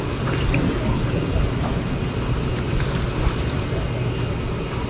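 Boat motor running steadily at idle, a constant low rumble under a wash of water and wind noise.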